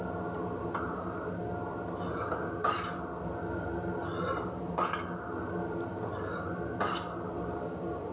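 Steel slotted spoon stirring and scraping vermicelli upma in a frying pan, knocking sharply against the pan three times, about two seconds apart, over a steady low hum.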